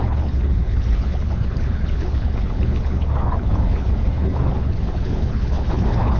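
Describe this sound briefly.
Steady low rumble of wind on the microphone and water rushing past the hull of a small boat moving under power while trolling, with the motor running beneath it.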